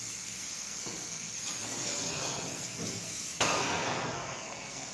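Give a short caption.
Robotic arc welder's arc hissing and crackling steadily as it welds a steel grid frame, dropping out briefly now and then between welds.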